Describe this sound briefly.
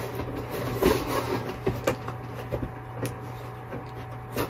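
Cardboard packaging being wrestled with by hand: irregular scraping, rubbing and light knocks as a boxed vinyl figure is forced out of a tight-fitting shipping box.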